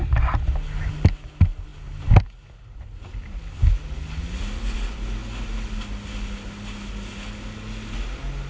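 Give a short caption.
Personal watercraft engine running at speed, a steady drone with water spray and wind rush.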